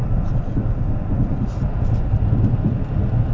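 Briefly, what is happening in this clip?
Caledonian Sleeper Mk5 coach rolling slowly, heard from inside the cabin as a steady low rumble, with a few faint clicks.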